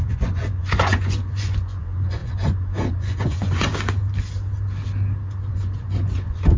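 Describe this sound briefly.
Pencil sketching on paper: faint, quick scratching strokes.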